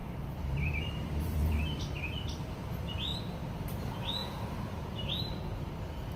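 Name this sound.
bird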